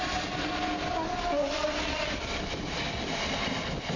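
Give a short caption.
Class 66 diesel locomotive, with its EMD two-stroke engine, passing close by.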